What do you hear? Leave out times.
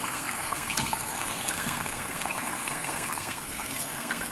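Moong dal kachoris deep-frying in hot oil in a steel pot: a steady sizzle full of fine crackling.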